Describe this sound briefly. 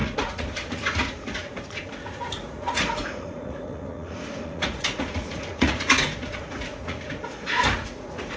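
A Shiba Inu moving about on a treadmill deck and the floor beside it: scattered taps and knocks from its paws, with short breathy snorts, over a faint steady hum.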